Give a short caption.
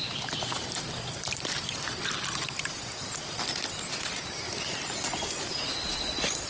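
Footsteps and rustling through leafy undergrowth, with scattered light clicks.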